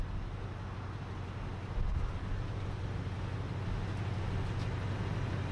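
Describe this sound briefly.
Steady low rumble of a vehicle driving on a road: engine and road noise.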